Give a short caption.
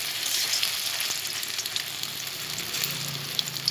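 Pumpkin flowers coated in rice-flour batter sizzling as they deep-fry in hot oil in a kadai, with many small crackling pops.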